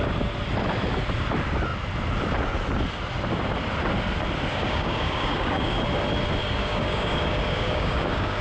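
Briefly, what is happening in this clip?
Wind rushing over the microphone of a Honda PCX scooter being ridden at about 58 km/h, with the scooter running under it and a faint steady whine that comes and goes.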